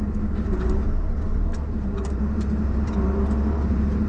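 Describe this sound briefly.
Valmet 860 forwarder's diesel engine running steadily, heard from inside the cab, while the crane is worked to load heavy logs.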